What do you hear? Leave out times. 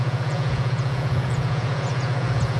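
EMD GT26MC diesel-electric locomotives with two-stroke engines hauling a freight train, running with a steady low drone as the train approaches and passes.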